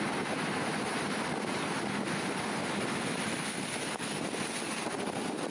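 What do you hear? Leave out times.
Storm surf: big waves breaking and foaming water washing over a rocky shore, a loud, steady rush, with wind buffeting the microphone.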